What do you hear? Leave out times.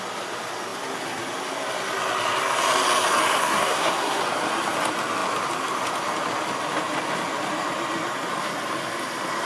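Model railway trains running round the layout's track, a continuous mechanical rattle and whirr of small wheels and motors on metal rail.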